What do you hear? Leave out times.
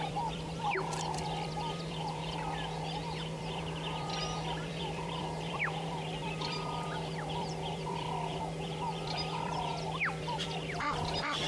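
Egyptian geese honking.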